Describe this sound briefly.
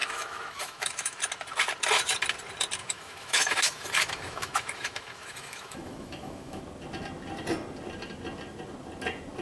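Metal clinking and clicking from an open-end wrench working a propane tube fitting and from handling the steel parts of a partly dismantled Mr. Heater Buddy propane heater.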